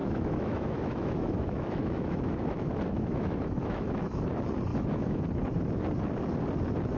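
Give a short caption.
Wind buffeting the microphone, a steady low roar.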